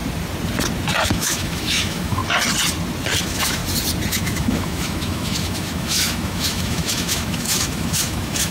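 Baseball trading cards being flipped through by hand, one sliding off the stack after another. The card stock makes faint, irregular flicks and scrapes, about one or two a second.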